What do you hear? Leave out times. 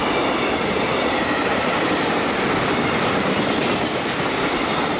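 A long container freight train approaching and passing at speed.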